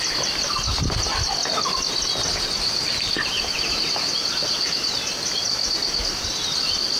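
Insects in the forest giving a steady, high-pitched pulsing trill. A couple of low thumps sound near the start and again about half a second in.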